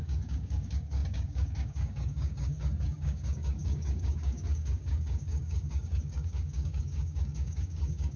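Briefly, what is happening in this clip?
2001 Chevy Silverado engine starting and idling through long-tube headers and a 3-inch straight pipe, super loud.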